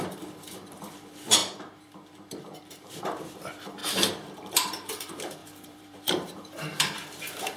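Steel bar and mower-deck pulley hardware clinking and knocking as the spring-loaded belt tensioner pulley is levered aside and the drive belt looped onto it: a scatter of light, irregular metallic clinks and taps.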